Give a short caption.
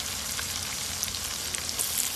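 Wooden pestle pounding garlic and ginger in a wooden mortar: a fast run of sharp knocks that thins out to scattered thumps.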